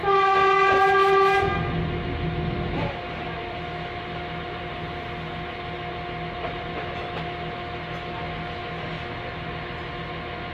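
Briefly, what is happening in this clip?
Train horn sounded from aboard a moving train.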